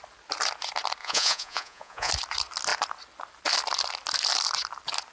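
Footsteps crunching on a dry dirt trail strewn with dead leaves and twigs: clusters of crackles at about one step a second, uneven in strength.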